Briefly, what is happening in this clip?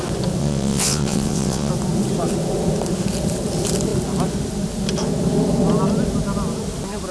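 Indistinct voices of people talking in the background over a low steady rumble.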